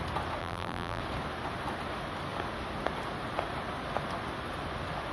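Steady rain hiss, with about five sharp taps of single drops landing close by.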